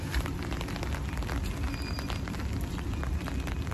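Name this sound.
train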